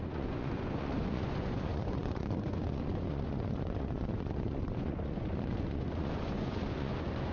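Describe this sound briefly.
Wind buffeting the microphone of a moving motorcycle: a loud, steady rumble of rushing air and road noise.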